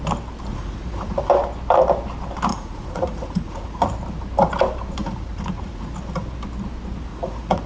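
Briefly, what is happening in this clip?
Irregular clicks, clunks and rattles of plastic and metal parts being handled as the fuel rail and injectors on a GM 3800 V6 are worked loose from the intake, over a low steady hum.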